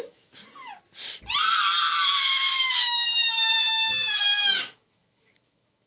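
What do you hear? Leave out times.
A sedated young girl giggles in short bursts.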